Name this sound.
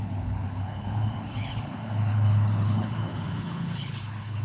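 RC car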